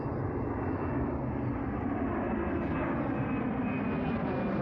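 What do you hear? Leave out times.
Boeing 767-300 freighter's twin jet engines at takeoff climb power as the plane passes low overhead: a loud, steady jet rumble with a thin high whine that slides slowly down in pitch, the sound growing a little louder throughout.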